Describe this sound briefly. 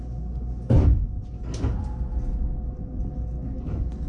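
Commuter train at a standstill with a steady hum.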